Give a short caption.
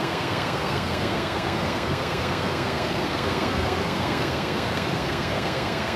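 Fast-flowing river rushing over rocks and small rapids: a steady, even rush of water.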